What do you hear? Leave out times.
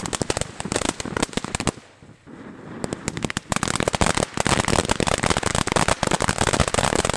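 Pyro Planet Blueberry Moonshine firework fountain burning, with a dense, rapid crackle throughout.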